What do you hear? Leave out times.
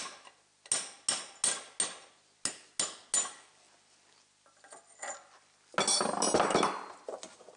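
Hammer driving a steel punch against the spring-retaining tab on a snowmobile bogie wheel arm held in a vise.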